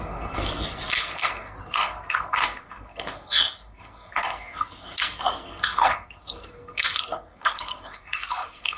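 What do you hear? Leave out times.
Close-up chewing and lip-smacking of a person eating rice and curry, an irregular run of short wet mouth clicks.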